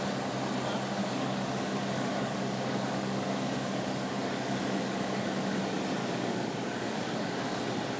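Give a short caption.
Steady drone of a single-engine propeller aircraft's engine and propeller, heard inside the cabin.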